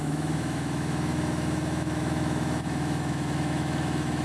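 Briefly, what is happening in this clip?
MG TD's XPAG four-cylinder engine running just after starting.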